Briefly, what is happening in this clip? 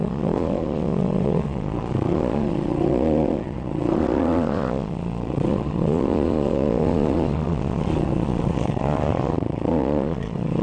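Enduro dirt bike engine revving up and down over and over as the rider works the throttle through the gears.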